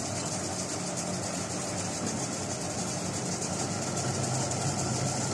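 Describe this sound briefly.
Metal-turning lathe running steadily, its chuck spinning a metal tube workpiece: a steady machine hum with a high hiss over it.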